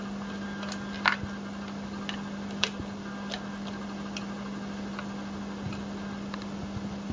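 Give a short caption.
Light clicks and taps of a compression gauge and its hose being handled and pushed into a spark plug well in a plastic valve cover, over a steady low hum.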